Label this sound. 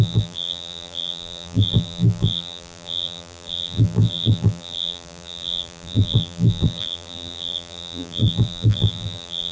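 heartbeat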